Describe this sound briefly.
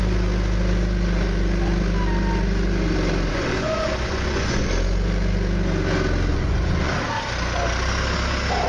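John Deere 310SG backhoe's 4045T four-cylinder turbo diesel running.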